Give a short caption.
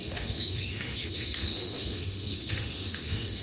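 Rural outdoor ambience while walking on a paved road: a steady low rumble of wind on the microphone, faint footsteps, and scattered faint bird chirps.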